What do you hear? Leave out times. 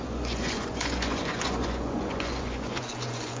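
Hands handling crisp battered deep-fried squid pieces and setting them onto a ceramic plate: scattered light crackles, rustles and soft taps.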